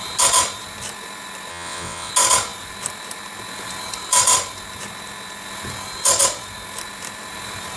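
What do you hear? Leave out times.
Electric chainsaw-chain sharpening grinder.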